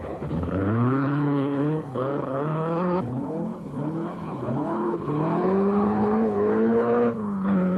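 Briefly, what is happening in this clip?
Rally car engines at full throttle, pitch climbing and dropping back at each gear change over and over, with abrupt jumps from one car's run to the next.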